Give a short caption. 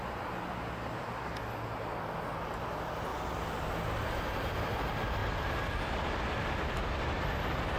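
Boeing 737-700 BBJ's CFM56-7B turbofan engines spooling up to takeoff thrust as the jet begins its takeoff roll.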